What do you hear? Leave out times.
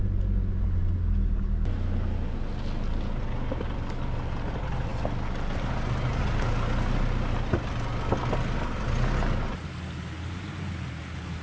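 Nissan Pathfinder R51's engine running at low, steady revs on a rocky off-road track, with scattered clicks and knocks.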